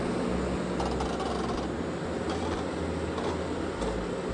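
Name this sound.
skid steer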